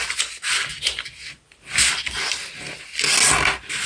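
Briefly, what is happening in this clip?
A sheet of thin origami paper being folded and creased by hand, the corners brought in to the centre: irregular rustling and crinkling as the paper is handled and the folds are pressed flat.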